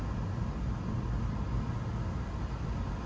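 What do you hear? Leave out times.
Steady rumble of road and engine noise from cars and a large truck moving together in traffic, heard from a moving car.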